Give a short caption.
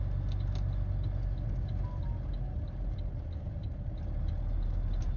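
Volvo VNL780 semi truck's diesel engine heard from inside the cab as the truck pulls away and drives on.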